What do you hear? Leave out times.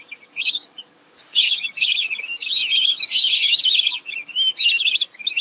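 Lesser whistling ducks calling: a flock's high-pitched whistled notes in quick, overlapping series.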